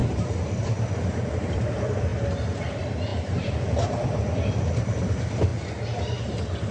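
Family roller coaster train running along its steel track: a steady, loud rumble of the wheels on the rails.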